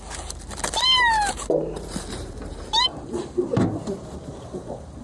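Kitten meowing: one long, high meow falling in pitch about half a second in, and a short one about two and a half seconds in. Two sharp knocks come between and after the meows, the second the loudest sound.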